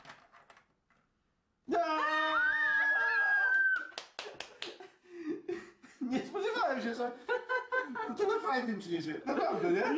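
People laughing together around a table. A drawn-out high-pitched sound starts suddenly about one and a half seconds in, rises, holds for a couple of seconds, then gives way to the laughter. Just before it there is about a second of dead silence.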